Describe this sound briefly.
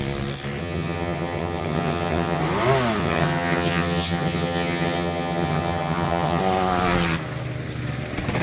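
Motor engines running continuously, revving up and down several times with rising and falling pitch.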